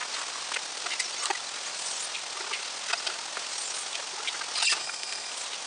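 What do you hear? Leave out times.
Scattered small clicks, scrapes and short scratchy bursts of plastic handling as a hand suction syringe is worked in a small petrol engine's fuel tank to draw out old fuel.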